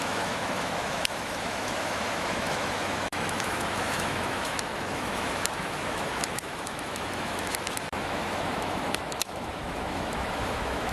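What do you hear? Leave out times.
Fast-flowing river rushing steadily, with a few sharp clicks scattered through.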